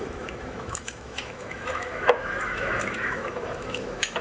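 A black spoon stirring a pot of chunky pea and potato soup: the liquid sloshes and squelches, with scattered clicks of the spoon against the pot, the sharpest about two seconds in.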